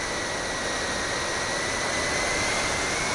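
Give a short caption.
Electric RC plane (Multiplex EasyStar) heard from on board in flight: the 2700 kV brushless motor and propeller whine, its pitch wavering slowly up and down, over heavy wind rush on the camera's microphone.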